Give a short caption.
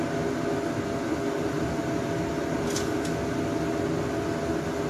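Steady hiss and hum of lidded pots cooking on the stove burners, with three light clicks spread through.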